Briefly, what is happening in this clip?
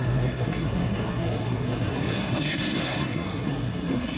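A train rolling through with a heavy rumble and a few brief high squeals.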